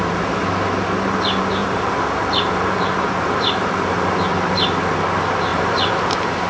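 Steady electric hum from a mains-powered slot machine over a low hiss, with a short high chirp repeating about once a second.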